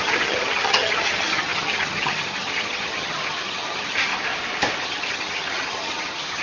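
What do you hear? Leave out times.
Hot oil in a wok sizzling and crackling steadily as oyster fritters and chive rolls deep-fry, with a few sharp clinks of metal utensils.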